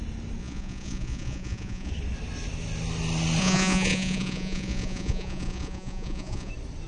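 A motor vehicle passes close by, its engine note and tyre noise swelling to a peak a little past the middle and then fading, over a steady low rumble of traffic.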